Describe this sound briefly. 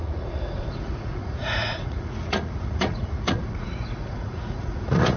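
Sharp metal knocks and clicks as a replacement alternator is worked into its mounting bracket on a 2015 Chevy Suburban engine.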